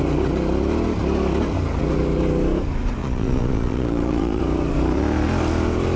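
Yamaha Ténéré 700's parallel-twin engine running under way on a trail, its note rising and falling with the throttle, with a short easing-off about halfway through.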